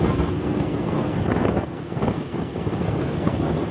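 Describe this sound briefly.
Wind buffeting the microphone of a moving motorcycle, with the motorcycle's engine running steadily underneath.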